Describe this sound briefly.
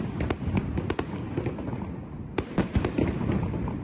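Aerial fireworks going off.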